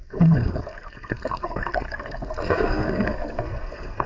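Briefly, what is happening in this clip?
River water gurgling and sloshing, with irregular knocks and scrapes.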